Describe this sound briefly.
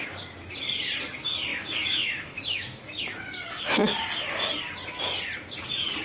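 Small birds chirping, many quick short notes that each fall in pitch, going on almost without a break.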